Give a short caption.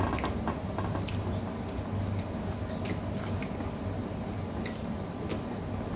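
Close-up chewing of cold, tough Arabic flatbread (khubz).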